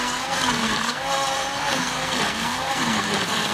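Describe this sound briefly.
Electric blender grinding onion, garlic and ginger with a little water into a paste: a click.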